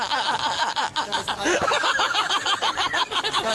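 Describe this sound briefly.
Men laughing hard, in quick repeated pitched 'ha's.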